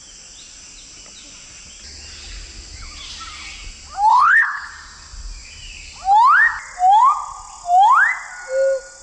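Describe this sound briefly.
Male Magnificent Riflebird giving its loud advertising call: whistles that sweep sharply upward, each ending in a brief buzzy tail.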